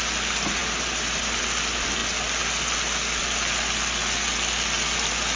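Chicken-breast strips sizzling steadily in hot oil in a frying pan, over a steady low hum.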